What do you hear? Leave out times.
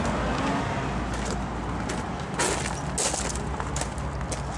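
A steady low rumble with a hum in it, like a motor running, slowly getting quieter.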